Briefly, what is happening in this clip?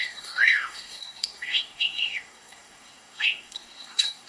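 Young budgerigar chirping.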